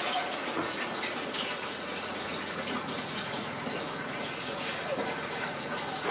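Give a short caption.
Toilet cistern refilling after a flush.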